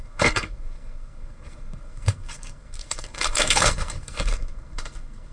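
Foil wrapper of a hockey card pack torn open and crinkled by hand: a short rip about half a second in, then the loudest stretch of crinkling and tearing from about three to four seconds in, with a couple of light clicks between.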